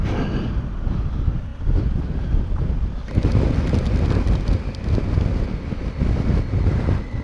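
Wind buffeting the microphone: a rough low rumble that surges and eases, growing louder and brighter about three seconds in.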